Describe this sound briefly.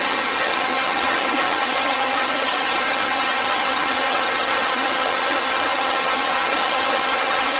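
Rushing water of a rocky mountain stream, a steady, even rush throughout.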